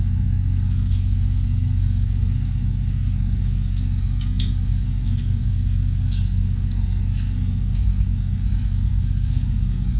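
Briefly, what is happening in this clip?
A steady, loud low engine hum runs throughout, with a few faint light clicks over it.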